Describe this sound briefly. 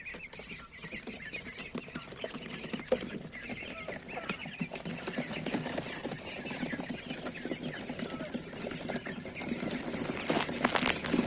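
A flock of 41-day-old quail calling with many short chirps and peeps, over rustling in wood-shaving litter.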